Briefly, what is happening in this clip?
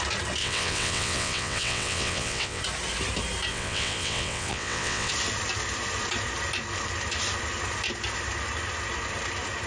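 A long metal spatula scraping and clanking against a large iron wok as fried rice is stir-fried, with frequent sharp clicks over a steady low rumble and sizzle.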